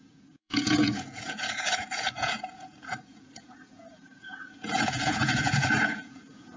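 Blue tit scrabbling in the moss and hair of its nest inside a wooden nestbox. A loud scratchy clatter as it lands about half a second in is followed by intermittent scratching, then a dense rustling for over a second near the end as it shuffles round in the nest cup.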